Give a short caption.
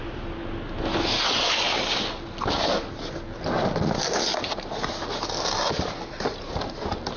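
Cereal packaging being handled: a plastic bag of cereal crinkling and cardboard cereal boxes rustling, with a few sharp knocks on the table.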